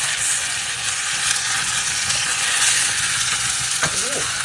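Onions sizzling in a hot pot while a spoon stirs them, with flames burning in the pan as they caramelize. About four seconds in, a single sharp knock.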